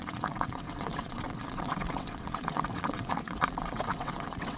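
Pot of fish broth with lemongrass and vegetables boiling, a steady dense bubbling patter.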